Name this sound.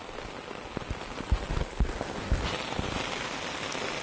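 rain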